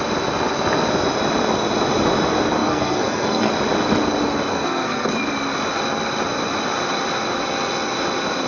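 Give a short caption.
Motorcycle on the move, recorded from a camera on the bike: steady heavy wind and road noise with the engine note underneath, its pitch falling a few times as the bike slows toward a roundabout.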